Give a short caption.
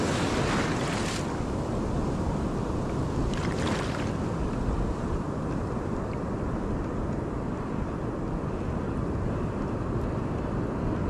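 Ocean surf washing steadily on the beach, with wind rushing over the microphone; a few brief surges of louder hiss stand out.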